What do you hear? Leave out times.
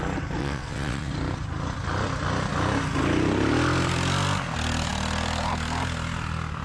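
Small off-road engine of an ATV running hard as it is ridden through snow, its pitch climbing and dropping again and again as the throttle is worked.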